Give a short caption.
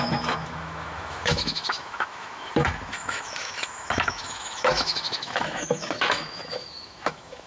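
Firewood being chopped or split by hand: about ten sharp wooden knocks and cracks at irregular intervals, some coming in quick pairs.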